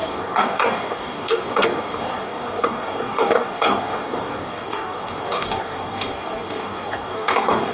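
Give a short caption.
Irregular small clicks and taps of a screwdriver working the screws of a metal print head adapter board in a UV printer's carriage as the screws are loosened.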